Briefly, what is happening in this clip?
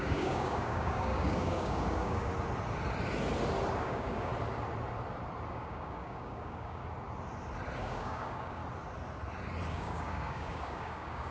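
Highway traffic passing.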